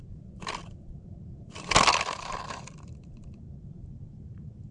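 A brief crunching rustle, then a louder one lasting about a second, over a low steady rumble.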